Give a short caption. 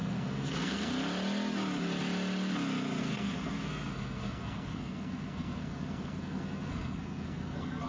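Jeep TJ Wrangler engine rock crawling.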